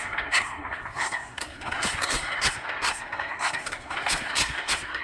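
Single-cylinder diesel engine of a 9 HP power weeder running unevenly, with sharp knocks at an irregular pace of about two or three a second, on test after a new injector spray nozzle was fitted.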